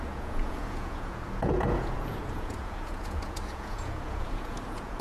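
A few short knocks and clatters from handling kitchen utensils and the camera, one about one and a half seconds in and another near the end, with faint light ticks between.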